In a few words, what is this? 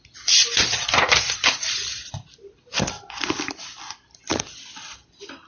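book page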